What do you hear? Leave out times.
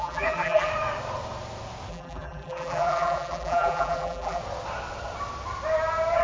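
Two hound dogs baying in repeated bursts while running a rabbit.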